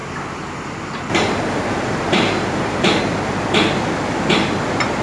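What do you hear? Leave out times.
A steady low rumble.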